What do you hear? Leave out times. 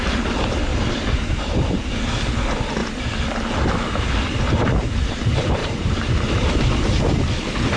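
Trek Slash 7 mountain bike descending a dirt flow trail at speed: wind rushing over the action-camera microphone, tyres rolling on dirt, and the bike rattling and clicking over bumps.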